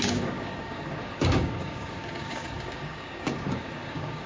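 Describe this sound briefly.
Wood-splitting machine running steadily, with three loud sharp cracks and knocks as logs are split and handled.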